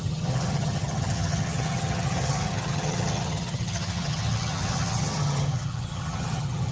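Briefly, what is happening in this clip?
Several demolition derby pickup trucks' engines running and revving at once, their pitch rising and falling as they drive and push.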